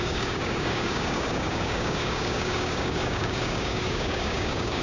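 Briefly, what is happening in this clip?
Sodi gasoline go-kart's small petrol engine running hard through a lap, its buzzing note rising and falling several times as the driver comes off and back on the throttle through the corners.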